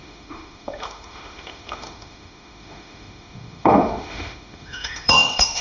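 Liquid poured faintly from a glass measuring cylinder into a glass beaker, then a knock about three and a half seconds in as the cylinder is set down on the bench. From about four and a half seconds in, a glass stirring rod clinks sharply against the beaker several times with a ringing tone as the solutions are stirred.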